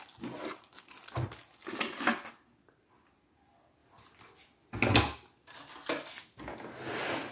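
Unboxing handling noise: light rustles and clicks of a plastic accessory bag and cardboard packaging, a louder knock about five seconds in, then a rustling scrape near the end as hands reach into the box around the toy truck.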